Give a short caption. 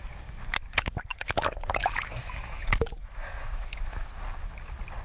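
Seawater sloshing and splashing over an action camera held at the water line.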